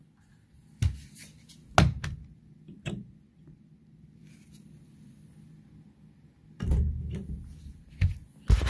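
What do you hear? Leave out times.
Handling noises at a sliding closet door's plastic floor guide.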